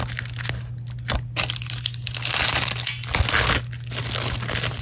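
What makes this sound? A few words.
plastic wrap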